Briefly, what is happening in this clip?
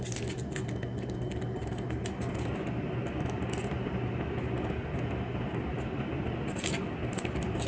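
A cleaver tapping and clicking on a plastic cutting board.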